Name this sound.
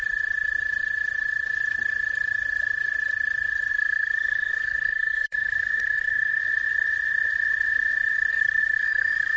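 frogs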